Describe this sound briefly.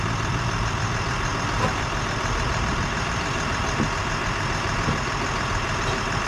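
Fish-stocking truck's engine idling steadily.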